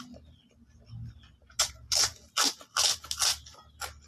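Crisp krupuk crackers crunching, about six sharp crunches in quick succession in the second half.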